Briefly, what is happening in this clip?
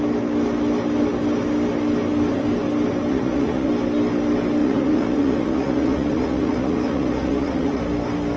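Cotton candy machine's spinning head motor running with a steady hum while it spins sugar into floss.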